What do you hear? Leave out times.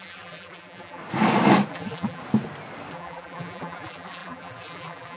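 A cloth rag in a gloved hand wiping sanding sealer over carved wooden panels: soft, repeated rubbing on the wood.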